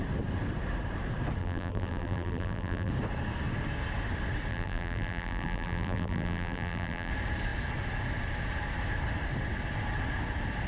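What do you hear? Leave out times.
Road bike descending fast: steady wind rush over the action camera's microphone, with a constant rolling hum from the tyres on asphalt.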